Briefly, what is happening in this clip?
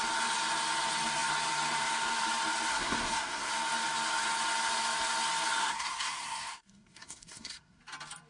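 Small electric blower feeding air into a handmade forge: it runs in two short bursts, each whining down as it stops.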